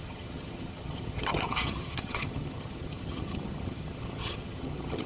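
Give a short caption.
Mother cat purring steadily, a low continuous rumble, as she nurses her kittens.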